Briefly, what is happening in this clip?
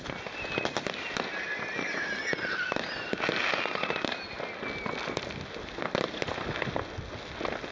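Many fireworks going off at once: a dense, continuous crackle of firecrackers and bangs, some louder and nearer, others fainter.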